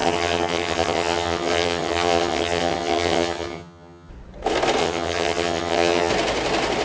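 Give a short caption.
Elgin domestic electric sewing machine running, stitching a long gathering seam along fabric.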